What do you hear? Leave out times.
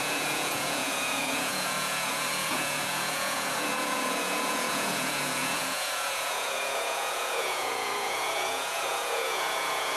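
JML Swivel Sweeper G2 cordless battery sweeper running, its motor and four spinning brushes making a steady whirr with a high, slightly wavering whine.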